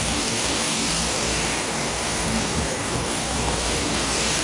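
Water spraying from a hose in a steady rushing hiss, washing out a dog kennel.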